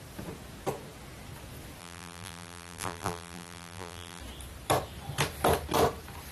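Plastic K'nex pieces clicking and knocking as they are handled, with a few sharper plastic knocks about five to six seconds in as the model is set down on a wooden table.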